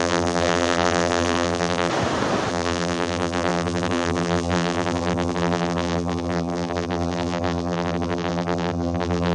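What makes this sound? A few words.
sea waves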